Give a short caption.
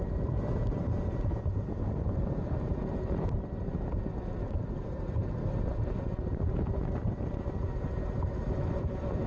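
Electric board's hub motor whining steadily while riding, its pitch drifting slightly with speed, over a heavy rumble of the wheel on concrete and wind on the microphone.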